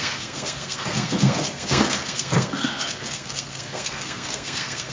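Seasoning shaker being shaken over a casserole dish, the granules rattling faintly in quick repeated shakes.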